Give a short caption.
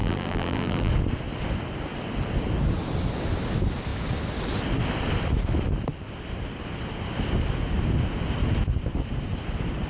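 Whitewater rapids at high water, heard from inside the rapid from a kayak, with splashes and wind buffeting the microphone.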